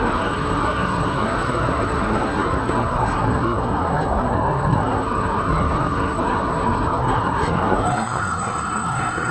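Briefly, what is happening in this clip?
Twin electric motors and propellers of a Multiplex Twinstar RC plane whining in flight, heard from aboard with wind rushing over the airframe; the whine rises and falls a little with throttle.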